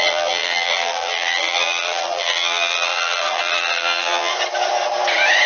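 Electric drive motor and gearbox of a Carson Mercedes-Benz Arocs 1:20 RC truck whining as it drives, the pitch rising as it speeds up, with several brief stops and restarts.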